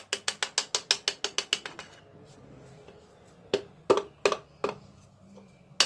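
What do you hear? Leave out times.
Runs of sharp metallic clicks from hand tools working on an engine during piston and connecting-rod fitting.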